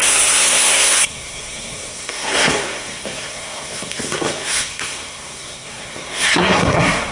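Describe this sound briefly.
Air hissing out of a puncture in a truck tire's tread.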